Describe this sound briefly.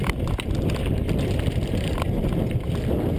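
Mountain bike, a Mondraker Kaiser downhill bike, descending a rocky gravel trail at speed: tyres rumbling and crunching over loose gravel, with the bike rattling over bumps and wind buffeting the microphone.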